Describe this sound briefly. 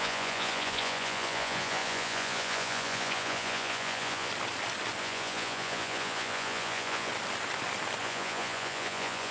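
Rotating overhead sprinklers spraying water over rows of chili plants: a steady hiss of spray and falling drops on the leaves and plastic mulch, with a few brief sharp ticks.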